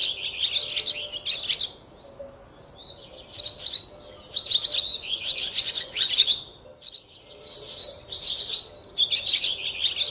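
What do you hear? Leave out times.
Songbirds twittering.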